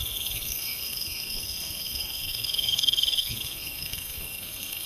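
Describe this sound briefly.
A steady night chorus of crickets.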